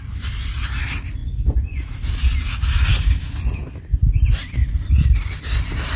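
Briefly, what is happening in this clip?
Blades and a metal scraping tool cutting and scraping through packed sand, with gritty rasping strokes as the grains crumble away.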